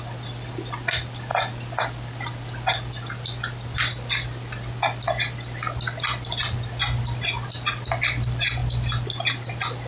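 Cat licking yogurt out of a plastic cup: quiet, quick wet clicks of its tongue, several a second, with a few louder clicks in the first two seconds.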